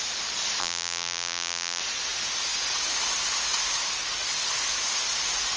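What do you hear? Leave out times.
Electric motors and plastic gears of a LEGO Technic off-road model whirring in a steady hiss as it crawls.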